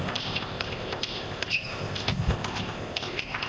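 Table tennis ball clicking off bats and the table in a rally, with more scattered ball clicks from other tables echoing around a large hall. A few short high squeaks and low thuds are mixed in.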